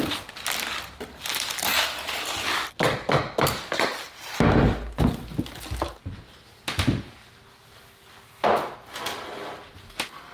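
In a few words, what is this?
circular saw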